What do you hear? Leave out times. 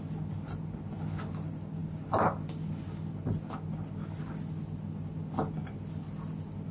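Hands kneading a soft potato dough in a ceramic bowl: faint squishing and rubbing, broken by a few light knocks.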